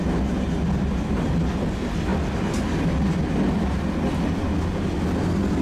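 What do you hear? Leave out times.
Tosaden streetcar running on its rails: a steady low rumble of wheels and running gear.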